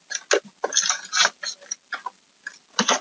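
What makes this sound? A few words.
cables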